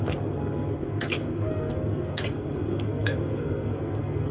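A spoon stirring chopped spring onions and grated ginger dressed in oil in a ceramic bowl. There is a soft wet stirring sound, and the spoon clicks sharply against the bowl four times, about a second apart, over a steady low hum.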